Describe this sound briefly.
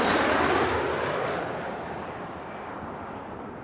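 Embraer E175 regional jet on landing approach flying over.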